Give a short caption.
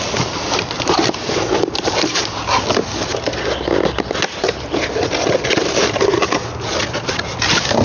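Cardboard shipping boxes being slit open with a knife and their flaps pulled apart and handled: irregular scraping, rubbing and crackling of cardboard, with light knocks.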